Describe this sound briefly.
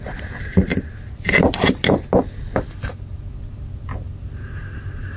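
Metal clinks and knocks of a finned aluminium heatsink being handled and lifted off a server voltage-regulator circuit board.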